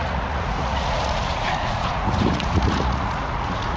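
Steady low rumble of wind on the microphone, with a few dull knocks a little past halfway as a spade is set into grass turf.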